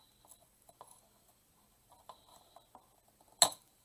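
Metal staple remover scraping and clicking as it is worked under a staple in a craft board, with one sharp, loud click about three and a half seconds in.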